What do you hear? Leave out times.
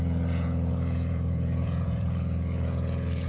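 DHC-1 Super Chipmunk's piston engine and propeller at full power as the plane climbs away after takeoff.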